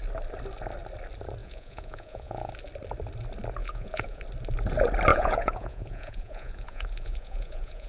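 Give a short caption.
Muffled underwater water noise heard through a submerged action camera's housing.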